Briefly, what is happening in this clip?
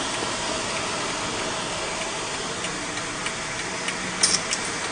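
Steady rushing noise of an underground car park.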